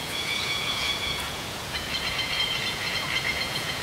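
A high-pitched, steady trilling animal call in the background, held for about two seconds and then again for about two more at a slightly different pitch.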